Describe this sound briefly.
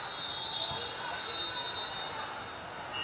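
Gym sounds between volleyball rallies: spectators and players chattering and balls bouncing on the hardwood floor.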